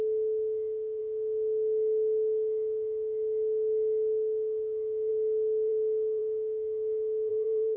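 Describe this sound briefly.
Singing bowl sustaining one steady, pure note.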